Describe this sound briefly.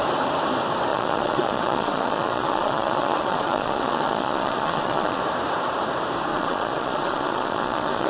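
Creek water rushing steadily through a gap pulled open in a beaver dam.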